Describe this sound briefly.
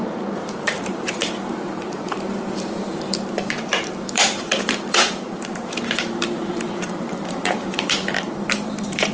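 Black latex modelling balloon being twisted and squeezed between the fingers: irregular rubbery squeaks and sharp clicks, a few of them much louder than the rest.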